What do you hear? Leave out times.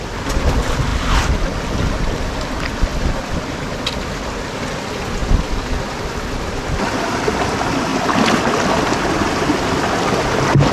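Shallow mountain stream running and gurgling over rocks, with a few sharp knocks and splashes.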